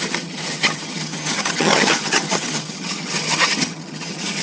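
Plastic bag worn over a hand crinkling and crackling as the hand tosses herbs and crawfish in a bowl. The crackles come irregularly, with the loudest burst about one and a half seconds in.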